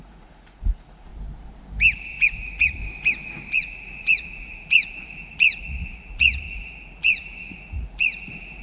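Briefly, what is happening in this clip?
Alpine marmot alarm whistles.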